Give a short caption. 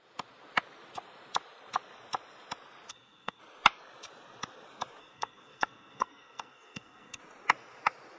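Pestle pounding red chilies and garlic in a stone mortar.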